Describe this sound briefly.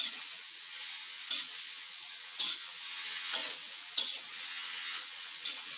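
Water spinach sizzling as it is stir-fried in a wok, with a metal spatula scraping and knocking against the pan.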